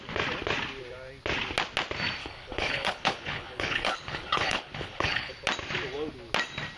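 Pistol shots fired rapidly in pairs and short strings, about eighteen in all, with brief gaps between strings.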